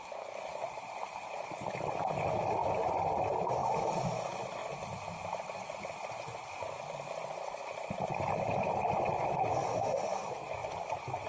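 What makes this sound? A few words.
diver bubbles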